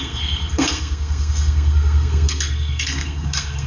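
A perforated steel ladle stirring thick mushroom masala in a stainless-steel kadai, scraping the pan and striking it with several sharp metallic clinks, over a low steady rumble.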